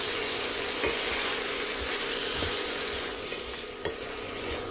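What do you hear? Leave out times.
Green beans and tomato-onion paste sizzling in a non-stick kadhai while a wooden spatula stirs them, with a few light knocks and scrapes against the pan.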